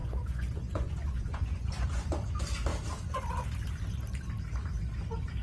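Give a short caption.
Water dripping and trickling in a rain-soaked poultry yard, with a few short splashy bursts and brief calls from a flock of muscovy ducks and chickens, over a steady low rumble.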